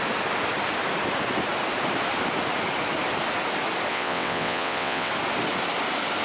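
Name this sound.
waterfall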